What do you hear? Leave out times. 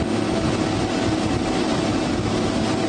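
Four Mercury 250 HO outboard motors on a 39-foot Midnight Express patrol boat running at high speed, a steady, even drone with rushing wind noise over it.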